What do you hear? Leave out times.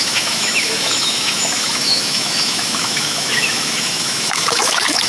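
Mostly near silence.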